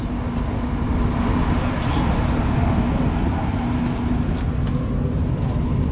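A diesel engine running steadily at idle: a low rumble with a constant hum.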